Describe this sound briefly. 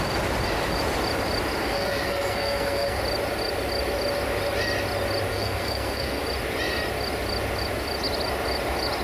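Rumble of a passenger train fading slowly into the distance, while an insect chirps high and fast in an even, unbroken pulse.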